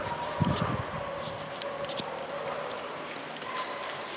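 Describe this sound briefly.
Bushwhacking through dense undergrowth: leaves and branches rustling and brushing against a handheld camera, with footsteps and twigs cracking in irregular sharp clicks.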